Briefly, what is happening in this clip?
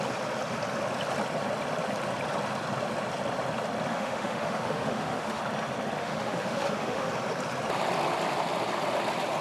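Steady rush of a stream's running water.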